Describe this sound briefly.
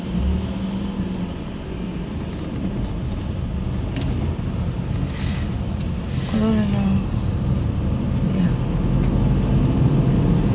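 A manual car's engine and road noise heard inside the cabin as the car pulls away and gathers speed, growing gradually louder.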